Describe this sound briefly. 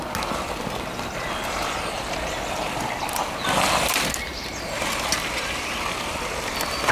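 Electric 1:10 motor-on-axle rock crawler driving over a rocky stream bed.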